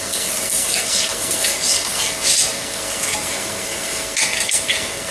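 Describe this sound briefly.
Freshly polished steak-knife edge drawn against the plastic barrel of a Bic pen: faint scraping strokes with a few light ticks. This is an edge test, the polished edge sliding glassy smooth along the plastic and biting into it.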